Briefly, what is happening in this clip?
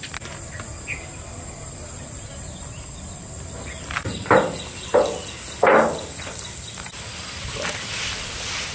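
A steady high chorus of insects chirping, with a few loud sharp knocks or clatters.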